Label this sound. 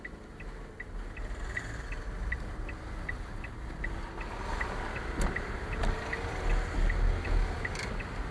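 turn signal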